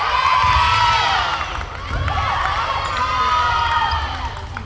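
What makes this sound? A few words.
basketball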